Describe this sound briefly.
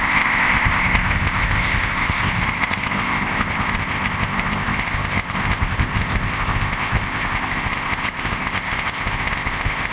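Briggs & Stratton Animal single-cylinder four-stroke kart engine running hard at racing speed, heard on board the kart. The engine sound is loud and steady, with only small shifts in engine note.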